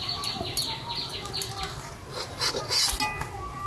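Metal spatula clinking and scraping on a stainless steel plate as pieces of fried eggplant are moved onto it, with a few louder clinks about three seconds in.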